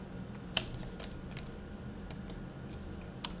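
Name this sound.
computer keyboard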